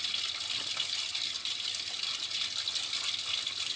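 Steady rush of water running through a drain pipe.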